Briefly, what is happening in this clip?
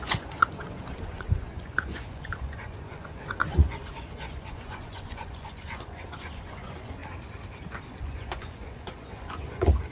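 Miniature schnauzer puppies eating dry kibble and shuffling about, with a dog panting, scattered small clicks and a few short high squeaks.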